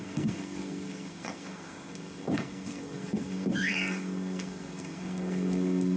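Soft thumps and scuffs of a cat pouncing and scrambling on carpet, several separate knocks with the loudest about three and a half seconds in, followed at once by a brief high squeak. A steady low hum runs underneath and grows louder near the end.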